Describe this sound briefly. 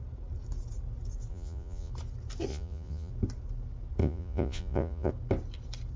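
Hands handling paper and fabric scraps on a craft table.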